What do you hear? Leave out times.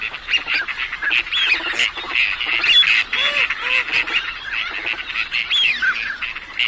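A large flock of wild ducks and geese calling, many short calls overlapping without a break.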